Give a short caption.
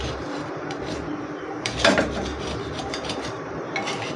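Metal knife scraping and clicking against an earthenware khola pan while working loose a chitoi pitha (steamed rice-flour cake). There are a few short scrapes.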